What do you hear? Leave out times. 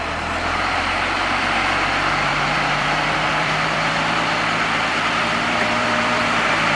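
A crane's engine running steadily under load.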